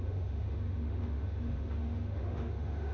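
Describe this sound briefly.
Bobcat 463 skid-steer loader's diesel engine running steadily under load while it pushes and grades dirt.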